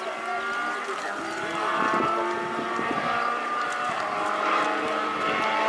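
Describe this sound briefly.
Distant rally car engine pulling hard through the gears, its pitch climbing in each gear and dropping at each upshift.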